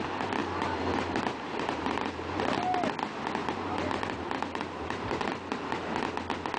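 Fireworks display: aerial shells bursting in quick succession, a dense run of sharp bangs and crackles with hardly a pause.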